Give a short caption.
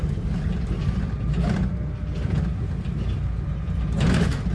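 Bus interior heard from the front: a steady low rumble of engine and road noise.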